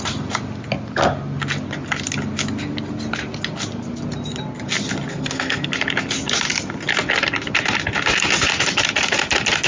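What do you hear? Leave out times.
Scissors snipping open plastic sachets of curry powder, and the packets crinkling and rustling in several bursts as the powder is shaken out into a bowl, with small clicks and taps in between.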